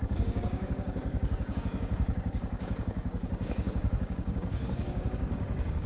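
Adventure motorcycle engine running at low, steady revs, its exhaust a fast, even pulse, as the bike rolls along a loose, rocky mountain track.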